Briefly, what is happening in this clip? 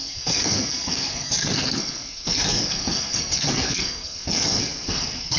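Automatic honey stick bag packaging machine running: its pneumatic sealing and cutting jaws clack rapidly and repeatedly in a steady rhythm.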